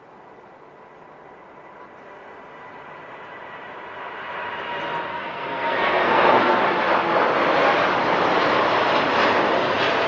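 Jet airliner passing low overhead. Its engine noise grows from a distant whine with steady high tones into a loud roar that peaks about five and a half to six and a half seconds in and stays loud.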